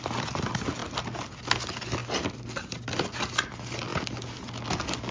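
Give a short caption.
Plastic wrapping crinkling and tearing in irregular bursts of small crackles and clicks as a box of baseball card packs is handled and opened.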